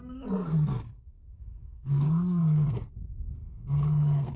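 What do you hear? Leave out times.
Male lion's roaring bout: a few long roars that rise and fall in pitch.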